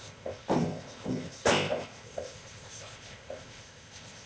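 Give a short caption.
Marker pen writing on a whiteboard.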